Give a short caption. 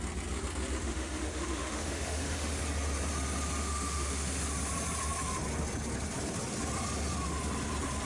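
Chrysler Cordoba's V8 engine running at a steady idle.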